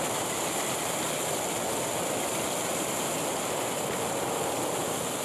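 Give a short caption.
Thousands of ping pong balls pouring out of a cardboard box onto a trampoline mat.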